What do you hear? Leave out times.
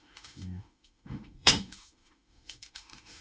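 Packaging crinkling and being torn in a few short bursts.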